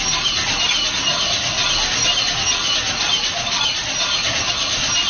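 Coffee beans tumbling and rattling inside a hand-cranked mesh drum roaster as the drum is turned during roasting: a steady dry rasping rush.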